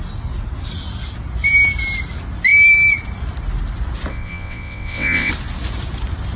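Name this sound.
whistle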